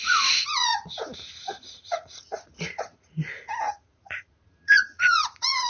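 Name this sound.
puppy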